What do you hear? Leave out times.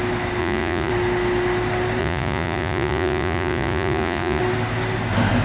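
Truck-mounted tree crane's engine and hydraulics running with a steady hum.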